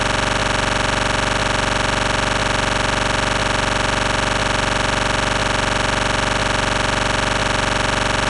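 A steady, unchanging hum at a low level, made of many tones at once.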